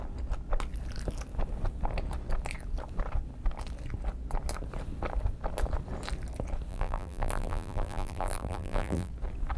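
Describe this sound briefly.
Close-miked eating: chewing and biting mouthfuls of loaded chicken fries, with crunches and many short sharp mouth clicks throughout.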